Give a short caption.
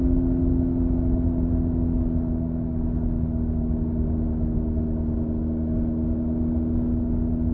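Honda CB1300's inline-four engine running at steady road speed, heard from the bike.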